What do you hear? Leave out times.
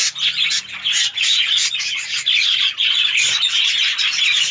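A flock of budgerigars chirping and chattering continuously, many birds calling over one another at once.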